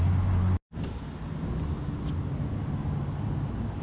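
Steady low drone of a car's engine and road noise, heard from inside the cabin while driving on a freeway, cut off abruptly about half a second in. Then a quieter, even outdoor traffic rumble with a faint click near the middle.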